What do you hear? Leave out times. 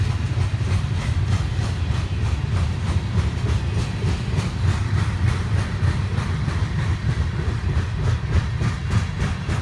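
Freight train's covered hopper cars rolling past close by.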